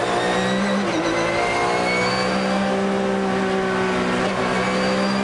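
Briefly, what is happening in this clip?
2009 Porsche 997.1 GT3 Cup's 3.6-litre flat-six race engine heard from inside the stripped cabin, accelerating hard through the gears: the pitch climbs, drops at each gear change and climbs again several times.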